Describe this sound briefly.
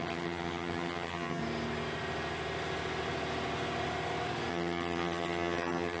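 A Volvo C-Series wheeled excavator's diesel engine running steadily as its hydraulics are worked.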